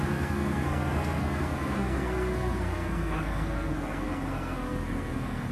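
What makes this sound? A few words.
crane engine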